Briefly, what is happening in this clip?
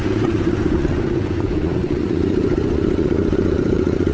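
Honda Shadow 750 ACE's V-twin engine running steadily as the motorcycle cruises, heard from the rider's seat as a continuous rumble.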